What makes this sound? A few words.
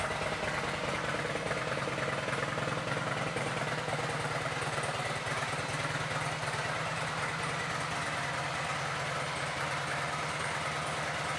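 motorcycle engine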